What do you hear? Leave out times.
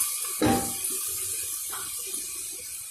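A spatula stirring diced vegetables and spices frying in an aluminium pressure cooker: irregular scraping strokes over a sizzle.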